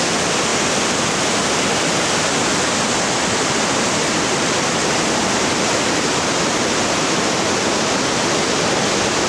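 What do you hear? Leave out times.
River rapids: whitewater rushing steadily over boulders.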